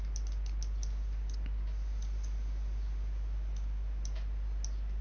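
Computer mouse clicking: a dozen or so short, irregularly spaced clicks over a steady low hum.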